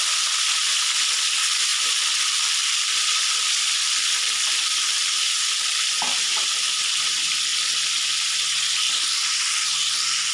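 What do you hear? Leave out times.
Pieces of fish frying in hot oil.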